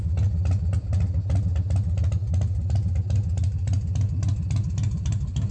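Big Dog Ridgeback chopper's V-twin engine idling steadily: a deep rumble with a fast, even run of exhaust pulses.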